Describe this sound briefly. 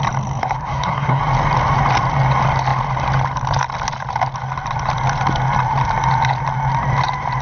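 Mountain bike rolling fast down a rocky dirt singletrack: a continuous buzzing rush with a steady low hum underneath, and many scattered clicks and knocks from the tyres and bike rattling over stones.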